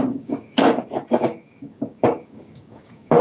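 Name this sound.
cordless drill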